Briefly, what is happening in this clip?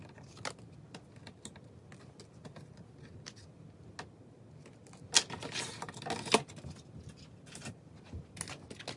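Plastic CD jewel cases being opened and handled: scattered irregular clicks and clacks of the hard plastic case and disc tray, with short rustles of paper inserts and photocards sliding out.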